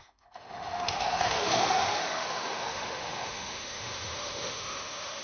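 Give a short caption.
Hornby O gauge tinplate model trains running on tinplate track: a steady mechanical whirring with rattling of wheels on the rails.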